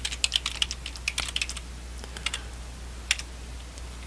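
Typing on a computer keyboard: faint, irregular key clicks in quick runs, with a pause of about a second past the middle before a few more keystrokes.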